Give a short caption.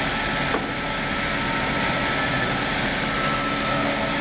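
Circular-saw woodworking machine running steadily, its motors humming while a log is fed past the spinning blade on a chain-driven carriage.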